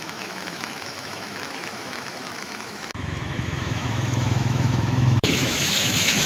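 Steady rain and floodwater noise, heard as an even hiss across three spliced clips. Cuts come about three seconds in and about five and a half seconds in; the middle stretch carries a low steady hum, and the last is the loudest.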